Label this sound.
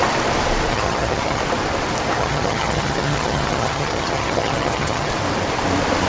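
rain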